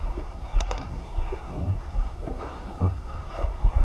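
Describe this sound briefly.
Wind rumbling on the camera microphone on the deck of a bass boat, with scattered sharp knocks and clunks from handling a landed bass.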